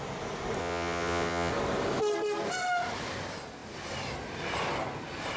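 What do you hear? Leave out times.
Electric passenger train passing at speed close by. It gives a short blast on its horn.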